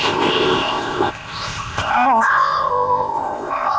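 An electric RC car running on a dirt track, a noisy whir with a faint high whine, then a sharp knock about two seconds in. After the knock comes a long drawn-out vocal exclamation that falls in pitch.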